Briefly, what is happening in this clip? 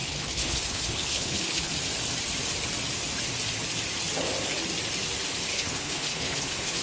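Steady rain falling on a concrete courtyard, an even hiss without let-up.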